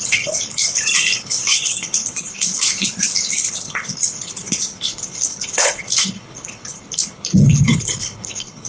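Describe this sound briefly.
Stuffed baby brinjals frying in oil in a stainless steel kadai: a steady sizzle with fine crackling.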